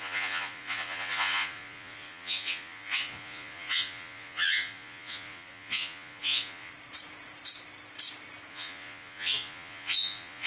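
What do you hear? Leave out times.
Brown-throated sunbird (kolibri kelapa) in its 'ngeriwik' chattering.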